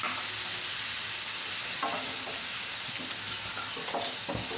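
Diced carrots sizzling steadily in hot oil in a non-stick pan, just after water has been added, with a few faint light clicks.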